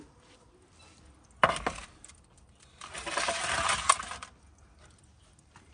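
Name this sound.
baking tray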